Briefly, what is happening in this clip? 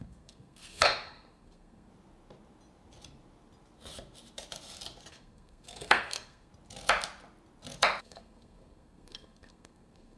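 Kitchen knife slicing a small cucumber on a wooden cutting board.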